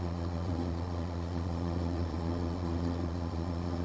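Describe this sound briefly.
Cummins ISC diesel engine of a 1999 NovaBus RTS transit bus, heard on board, running steadily at a low, even pitch.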